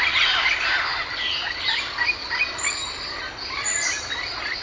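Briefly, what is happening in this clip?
Wild birds chirping and calling, faint, with quick trills and short falling whistles, over a steady high-pitched whine.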